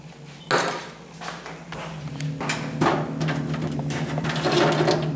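Ice and a cup being handled at a kitchen sink: a sharp knock about half a second in, then clinking and clattering over a steady hum that starts about two seconds in.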